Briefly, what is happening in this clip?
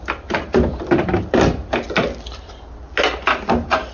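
Hard plastic knocks, clicks and thunks, irregular and repeated, as an RXC LED taillight housing is handled, pushed and seated into a Ford F-150's taillight pocket.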